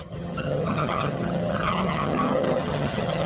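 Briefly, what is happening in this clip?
Pickup truck accelerating hard down a drag strip, its engine note rising, dropping at a shift and rising again as it passes.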